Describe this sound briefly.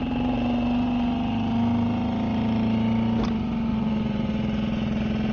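Small outboard motor running steadily just after starting.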